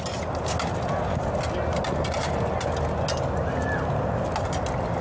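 Armoured sparring with rattan weapons: a sharp knock about a second in, then scattered lighter taps and clinks of armour and gear as the two fighters move, over steady background noise.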